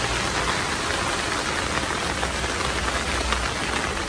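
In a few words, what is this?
rain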